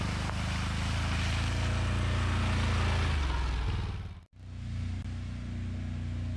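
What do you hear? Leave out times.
Four-wheeler (ATV) engine running while riding.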